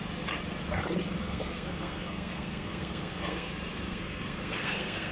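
Pot of sauce with bottle gourd pieces simmering on a gas stove: a steady hiss over a low hum, with a few light knocks in the first second or so.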